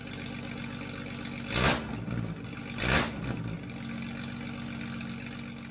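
A vehicle engine running steadily, with two brief loud whooshes about a second apart, near one and a half and two and a half seconds in. The engine fades out near the end.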